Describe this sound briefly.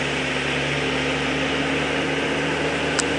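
Log truck's engine running with a steady hum.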